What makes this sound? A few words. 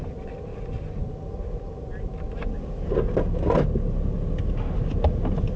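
rumble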